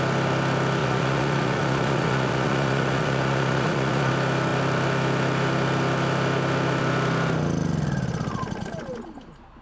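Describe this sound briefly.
Honda EU2200i inverter generator's single-cylinder engine, running on propane, pull-started.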